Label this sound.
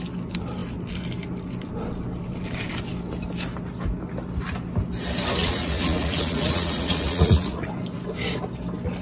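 water tap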